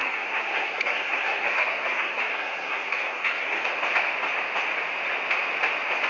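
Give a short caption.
Chicago 'L' train of stainless-steel cars running over the elevated steel structure: a loud, steady rumble and clatter, with rapid clicks from the wheels crossing rail joints.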